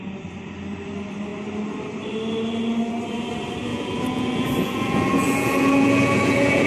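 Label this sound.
electric train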